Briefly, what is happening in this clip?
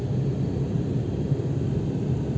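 Road vehicle travelling at a steady speed, heard from inside the cabin: an even, low drone of engine and tyre noise with no marked changes.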